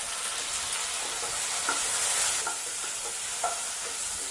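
Freshly added tomato pieces, shallots, garlic and chillies sizzling in hot oil in a frying pan while a wooden spatula stirs them, with a few light knocks among the steady sizzle.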